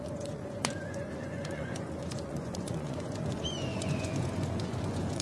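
Outdoor ambience with a steady low rumble and scattered faint ticks, and a distant horse whinnying once, a short high wavering call that falls away, about three and a half seconds in.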